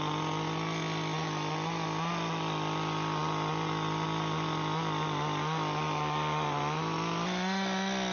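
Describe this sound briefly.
Chainsaw cutting into a tree trunk.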